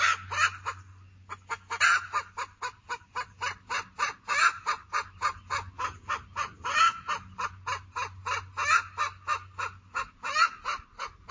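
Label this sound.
goose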